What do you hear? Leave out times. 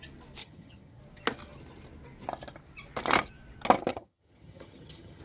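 Scrap pieces of timber knocking and clattering as they are gathered by hand into a metal basin: several separate sharp knocks.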